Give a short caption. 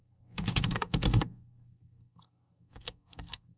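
Fast typing on a computer keyboard, rapid keystrokes in several quick runs with short pauses between.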